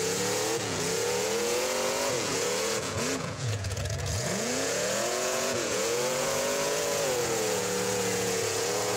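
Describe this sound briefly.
Mud-bogging 4x4 truck's engine revving hard over and over.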